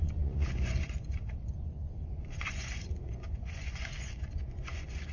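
Wheeled push garden seeder rattling and jingling as it is pushed along a furrowed row, over a steady low rumble.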